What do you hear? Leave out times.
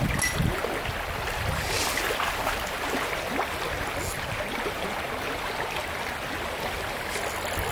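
Small creek's water flowing in a steady rush, with a couple of soft low bumps along the way.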